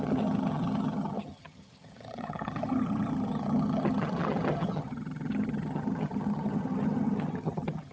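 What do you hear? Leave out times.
Sleeping elephant snoring: two long snores.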